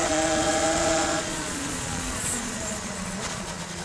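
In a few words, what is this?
race car engine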